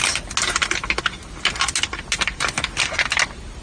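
A plastic packet being handled, giving irregular crinkles and small clicks throughout.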